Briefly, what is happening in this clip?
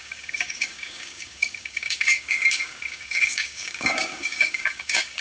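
Scattered light clicks and knocks of an airsoft rifle's gearbox and plastic receiver parts rubbing and tapping as they are worked apart by hand.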